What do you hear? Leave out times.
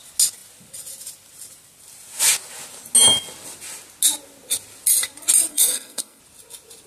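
Hero Honda HF Deluxe clutch plates, friction and steel, clinking against each other as they are stacked by hand onto the clutch hub: scattered light metal clicks, a few ringing briefly.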